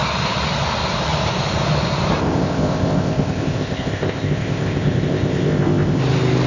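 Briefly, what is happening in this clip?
Boeing 737-700's CFM56 jet engines running steadily as the airliner taxis along the runway.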